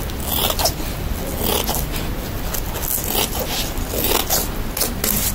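Scissors snipping through layers of tulle: a series of short, faint cuts at uneven intervals as the tutu skirt is trimmed to length.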